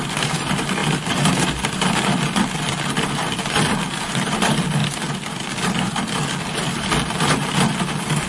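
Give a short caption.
Rain falling steadily on a car, a dense patter of drops with a low hum underneath.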